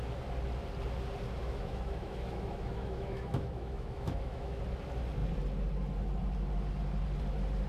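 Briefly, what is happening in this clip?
A sportfishing boat's engines running under way with a steady low drone.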